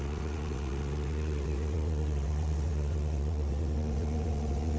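Kubota KALWEY KR220 two-row combine's diesel engine running steadily, a low even drone.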